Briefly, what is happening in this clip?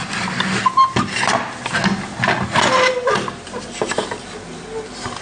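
Handling noise of a vintage wooden box coffee grinder being taken apart: wood rubbing and knocking, and metal parts of the grinding mechanism scraping and clicking. It goes on in irregular bursts.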